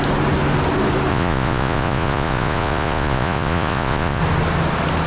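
Steady rushing outdoor noise at an even level, with a low droning hum underneath.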